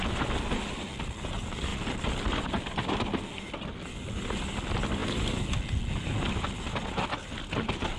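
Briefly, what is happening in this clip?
Mountain bike riding down a dirt trail: a steady rush of tyre and wind noise with frequent sharp knocks and rattles from the bike over rough ground.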